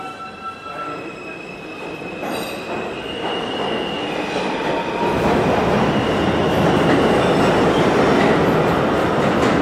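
New York City subway train coming in: steel wheels squeal on the rails in several held high tones, then the train's rumble and rush grows louder from about four and a half seconds in and stays loud.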